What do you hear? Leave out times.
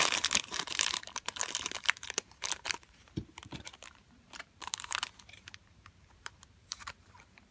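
Clear plastic bag crinkling and tearing as it is opened by hand.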